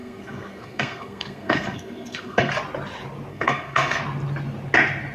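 Metal fork and spoon clinking and scraping against a bowl of rice noodles in curry, about six sharp clinks, two in quick succession about four seconds in, with slurping and chewing of the noodles.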